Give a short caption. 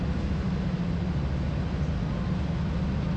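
Go-kart engine running steadily and loudly without a break, with a few faint clicks.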